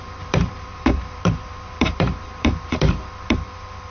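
About eight sharp, irregularly spaced clicks at a computer, made by a mouse or keys being pressed repeatedly.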